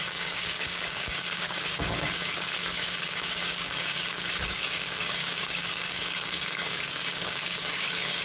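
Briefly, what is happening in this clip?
Raw chicken pieces sizzling in hot olive oil in a wok.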